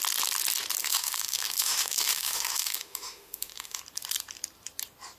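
Clear plastic packaging crinkling as it is handled: dense for about three seconds, then a few scattered crackles that die away.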